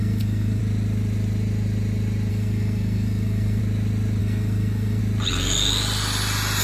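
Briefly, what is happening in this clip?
A steady low machine hum.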